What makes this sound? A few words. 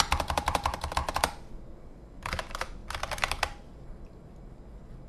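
computer keyboard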